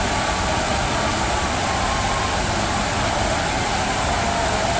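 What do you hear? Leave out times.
Steady rushing and splashing of a multi-jet fountain's water columns falling back into the pool.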